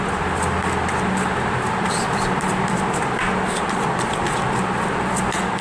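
A tarot deck being shuffled by hand, the cards slipping and tapping against each other in small irregular clicks, with a sharper click about three and a half seconds in. A steady hiss and low hum lie underneath.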